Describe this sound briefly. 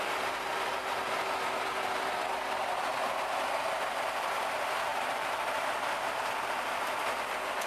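Steady airflow and engine noise in a jet airliner's cockpit at high-altitude cruise, an even hiss with a constant hum underneath.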